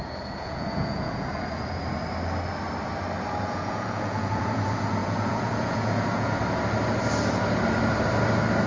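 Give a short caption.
A Class 66 diesel-electric freight locomotive's two-stroke V12 engine drones as it approaches and passes under power.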